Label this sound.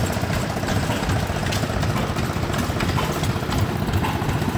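gas engine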